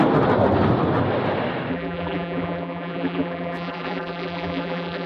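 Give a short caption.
Steam train running.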